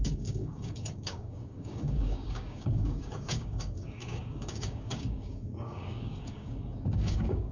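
Irregular metallic clicks, ticks and clinks of hands handling hose clamps and fittings on a Yanmar marine diesel's turbocharger, with a duller knock midway and a louder one near the end.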